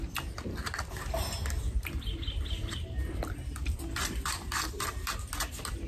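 Metal spoon clicking and scraping in a plastic yogurt cup, a run of light clicks that is busiest about four and a half seconds in, with quiet mouth sounds of eating.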